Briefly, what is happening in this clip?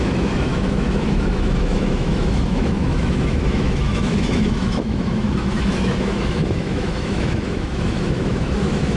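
Double-stack intermodal container cars rolling past at speed.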